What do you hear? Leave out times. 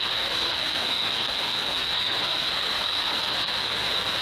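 River water rushing steadily over a shallow, rocky riffle, with a steady high-pitched note running through the rush.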